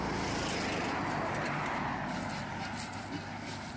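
A vehicle passing at highway speed: a rush of tyre and road noise that swells over the first second or two, then eases away.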